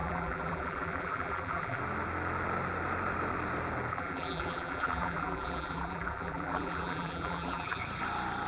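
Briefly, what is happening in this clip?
Go-kart heard from on board, its motor pitch rising and falling over and over as it accelerates out of corners and eases off into the next ones.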